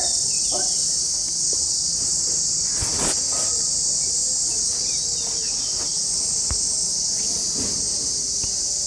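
Steady high-pitched background hiss with a couple of faint clicks, cutting off abruptly near the end.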